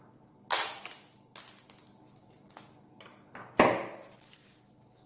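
Plastic cling wrap crackling as it is pulled and pressed over a glass bowl: two loud crackles about three seconds apart, with a few faint clicks between.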